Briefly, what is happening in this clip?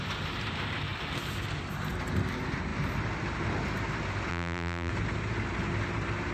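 Inside a car's cabin, driving on a rain-soaked, flooded road: a steady low engine and road rumble under an even hiss of wet tyres and rain on the car.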